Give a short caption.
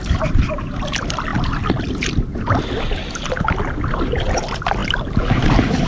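A small boat being rowed across calm water: irregular knocks of the oars with light water noise.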